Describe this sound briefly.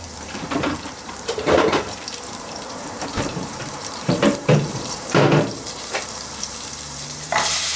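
A few sharp clicks and knocks.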